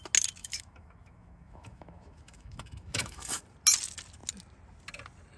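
Metal brake caliper parts clinking and tapping as they are handled while the caliper slide bolt is being worked: a few sharp metallic clicks, the loudest about two and a half and three and a half seconds in.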